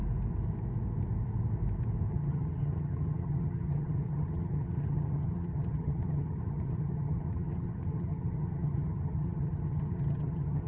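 Steady in-flight cabin noise of a Boeing 737-800 heard from inside the cabin: a low, even rumble of its CFM56-7B jet engines and the air rushing past the fuselage.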